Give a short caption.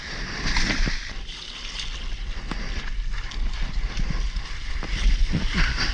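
Seawater rushing and splashing around a soft-top surfboard and a GoPro held close in the surf, with sharp splashes throughout.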